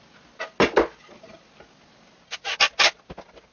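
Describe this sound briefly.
Short, sharp knocks and clicks of wood being handled as a small pine box is fitted and fastened into a wooden test jig: a few scattered ones early.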